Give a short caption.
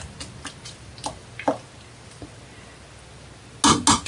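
Wooden spoon stirring a thick tomato mixture in a stainless steel pot.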